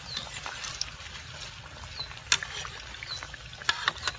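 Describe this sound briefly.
Battered banana pieces deep-frying in a wok of hot oil: steady sizzling and bubbling.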